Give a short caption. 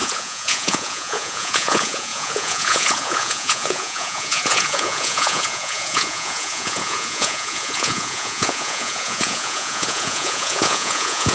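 Footsteps wading through a shallow stream.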